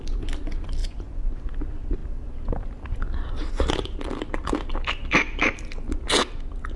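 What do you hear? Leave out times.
Close-miked mouth sounds of a person eating saucy food with her fingers: wet chewing, biting and sucking, with many irregular sharp clicks and smacks.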